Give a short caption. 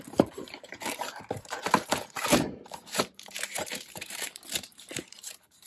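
Small cardboard retail box being opened by hand: its flap tearing and scraping free.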